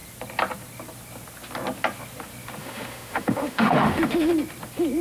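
A few clicks and knocks of a door latch and knob, a louder door clatter past the middle, then an owl hooting a few times near the end.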